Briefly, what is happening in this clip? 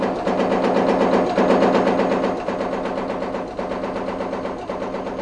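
Jacquard card-punching machine running, a fast, repetitive mechanical clatter over a steady hum.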